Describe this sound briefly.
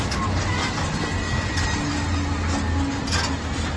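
Steady low running rumble of the High Park park train's engine and open passenger cars as the train moves along, with scattered clicks and rattles.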